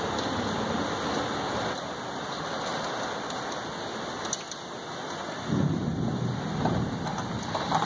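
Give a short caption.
Heavy rain of a severe thunderstorm falling steadily, with rumbles of thunder swelling and fading.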